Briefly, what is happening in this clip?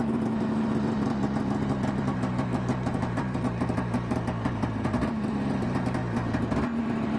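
1980 Arctic Cat El Tigre 5000 snowmobile's free-air two-stroke twin running just after being pull-started, now sparking on its new CDI and coil.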